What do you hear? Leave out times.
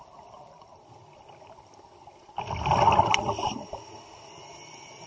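Underwater sound recorded in a camera housing.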